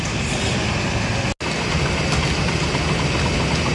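Steady low diesel drone of a tracked excavator working on a demolition site, broken by a brief total dropout about one and a half seconds in.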